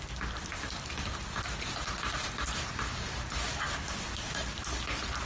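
Small plastic spoon stirring and mashing soft avocado in a ceramic bowl: faint, irregular soft clicks and squishes, a few a second, as the spoon knocks and scrapes the bowl.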